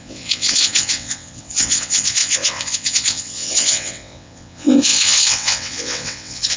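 Gray squirrel gnawing and cracking open a peanut shell with its teeth: several bursts of sharp, crisp crackling clicks.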